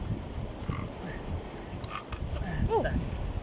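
Low wind rumble on the microphone, with a short falling call about two and a half seconds in.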